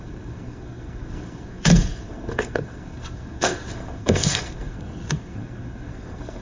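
Hands handling a trading card in a plastic holder and a cardboard card box on a tabletop: one solid thunk about two seconds in, then a few light clicks and taps and a brief scuffing slide past halfway.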